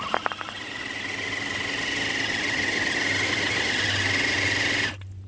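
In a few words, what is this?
RC car motor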